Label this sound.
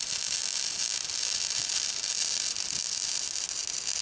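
welder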